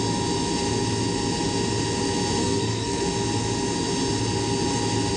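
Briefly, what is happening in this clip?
Tupolev Tu-154M's rear-mounted Soloviev D-30KU-154 turbofans running at low taxi power, heard from inside the cabin next to the engine: a steady whine over a low drone.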